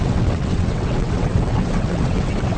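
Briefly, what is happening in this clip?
Steady rain sound: an even rushing hiss of falling rain, unchanging in level, with a deep rumble underneath.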